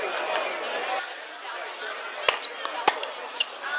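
Tennis ball hits as a point gets under way: two sharp pops about two and a half and three seconds in, then a fainter one, over a background of voices from players and spectators.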